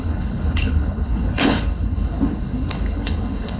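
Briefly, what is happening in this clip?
Posca paint marker nib scratching and tapping on paper in quick short strokes, a long run of light ticks.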